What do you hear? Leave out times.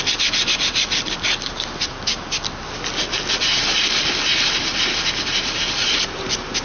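Hand sanding of a filler-patched doll head with a small piece of sandpaper.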